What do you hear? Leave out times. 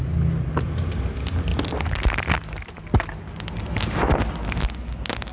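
A string of sharp clicks and knocks with some light metallic jangling, from handling in the car's cabin, over a low steady hum.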